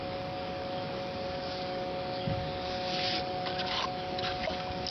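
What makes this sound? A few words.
pottery wheel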